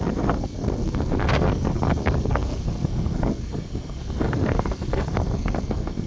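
Strong storm-front wind blowing across the microphone in loud, uneven gusts.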